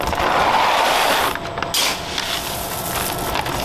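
Roasted coffee beans poured from a metal scoop into a coffee bag, a rushing rattle of beans. It is loudest in the first second and a half, followed by a few sharp clicks and a quieter trickle.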